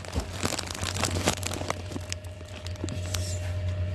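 Plastic snack packaging crinkling with scattered clicks as it is handled, over a steady low hum. A faint steady tone comes in about two seconds in.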